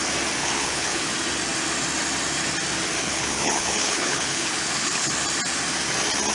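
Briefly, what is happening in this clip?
Kärcher electric pressure washer running steadily, its motor and pump humming under the hiss of the high-pressure water jet blasting dirt off a concrete wall.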